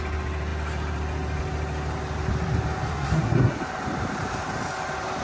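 Tractor diesel engine idling steadily with a low hum, which drops away about two-thirds of the way in.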